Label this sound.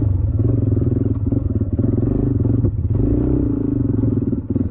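dirt bike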